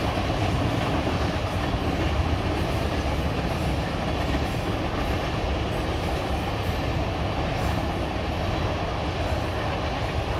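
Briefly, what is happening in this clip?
Railroad tank cars of a long freight train rolling past: a steady rumble and clatter of steel wheels on the rails.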